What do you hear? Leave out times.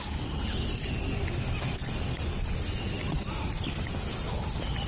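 Outdoor morning ambience of birds calling again and again in short chirps over a steady high-pitched insect drone, with scattered clicks and knocks.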